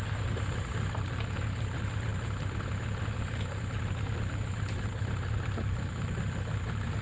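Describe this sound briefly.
Small boat's engine idling steadily while the boat holds position.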